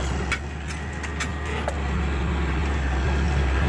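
A truck's diesel engine idling with a steady low drone. Four or so sharp metallic clinks of tools on engine parts come in the first two seconds.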